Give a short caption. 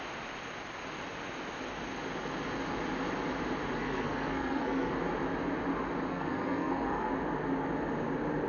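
Steady, loud din of factory machinery on a water-heater tank enamel-coating line.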